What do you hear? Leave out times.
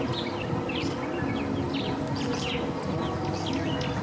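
Small birds chirping in many quick, short calls, over a faint steady background drone.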